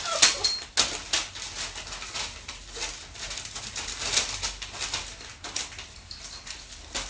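Dogs moving about: a run of irregular light clicks and taps.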